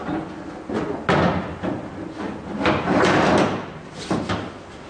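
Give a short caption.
Long aluminium capping strip clattering and knocking against the aluminium rear body tub of a Land Rover Series III as it is laid along the top edge and shifted into position.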